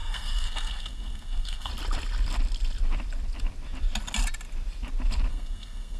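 Outdoor wind rumbling on the microphone, with small wet splashes and handling knocks. About three and a half seconds in comes one sharp clatter as a gloved hand handles clams in a bucket.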